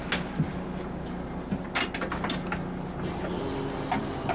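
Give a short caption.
Lobster boat's engine running steadily.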